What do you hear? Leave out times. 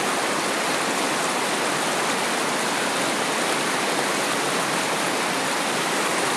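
Steady rush of whitewater rapids: a wide river pouring over rock shoals, with an even, unbroken roar of churning water.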